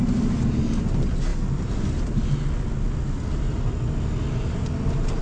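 Vehicle engine and road noise heard from inside the cabin while driving, a steady low rumble.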